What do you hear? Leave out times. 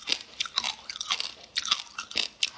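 A person chewing crunchy food close to the microphone: a quick, uneven run of crisp crunches.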